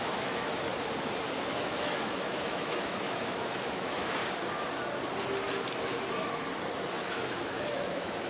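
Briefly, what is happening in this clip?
Steady rushing hiss of skis sliding over snow, mixed with wind on the moving camera's microphone.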